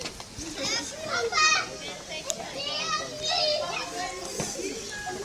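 Several children talking and calling out at once, high voices overlapping, with the loudest call about one and a half seconds in.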